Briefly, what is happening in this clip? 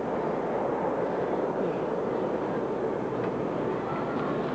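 Steady din of many children's voices and shouts in a busy indoor play area.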